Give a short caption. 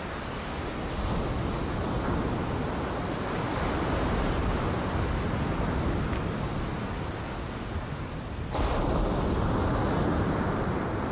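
Heavy surf.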